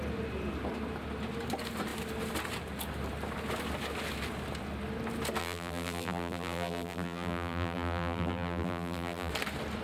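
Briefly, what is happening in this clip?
Excavator diesel engines running with a wavering hydraulic whine, while demolition rubble and timber crunch and crack in irregular bursts.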